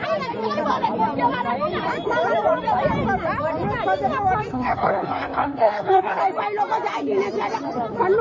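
Several women talking over one another in an outdoor crowd, a continuous stream of overlapping voices.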